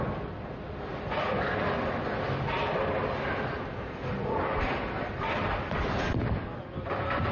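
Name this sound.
bowling pins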